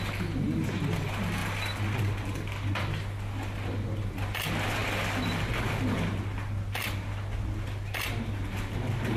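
Camera shutters clicking in single shots at irregular intervals, about five clicks over ten seconds, over a low steady hum.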